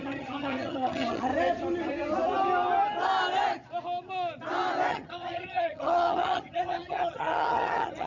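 A crowd of men shouting slogans together, loud throughout; after a few seconds it falls into short, evenly repeated bursts of chanting.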